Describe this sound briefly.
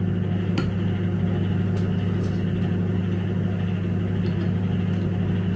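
Microwave oven running with a steady low hum, while a metal spoon clicks against a glass bowl several times during eating.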